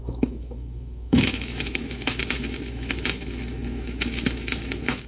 Sound effects > Objects / House appliances
COMPhono-Samsung Galaxy Smartphone Vinyl Record, Needle Down, Groove Noise Nicholas Judy TDC
A vinyl record needle down and groove noise.
down, record, needle, Phone-recording, groove, noise, vinyl